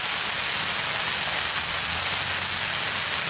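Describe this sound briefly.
A row of ground fireworks fountains spraying sparks with a steady, even hiss.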